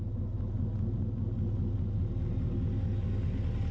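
Turbocharged Lincoln Town Car's V8 running loud and steady at low speed as the car drives up to and over the microphone.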